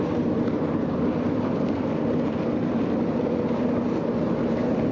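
Racing jet ski engines running at speed, a steady drone with no rise or fall.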